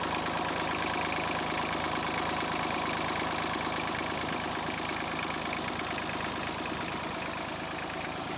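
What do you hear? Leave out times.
The four-cylinder diesel engine of a 1990 Laymor 6H sweeper idling steadily.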